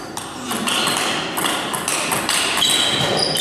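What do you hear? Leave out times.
Table tennis rally.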